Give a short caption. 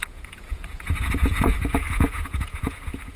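Mountain bike riding fast down a rough forest dirt trail, heard from a camera mounted on the rider or bike: a steady wind rumble on the microphone with frequent sharp knocks and rattles from the bike over the ground. A few louder bursts of noise come through.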